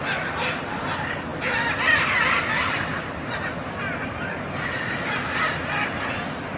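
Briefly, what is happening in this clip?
Several military macaws calling at once.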